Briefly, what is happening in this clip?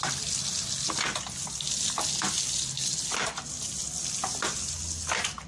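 Water sprinkling from a shower-head bottle onto loose, freshly sown soil: a steady hiss with many scattered small ticks and pats.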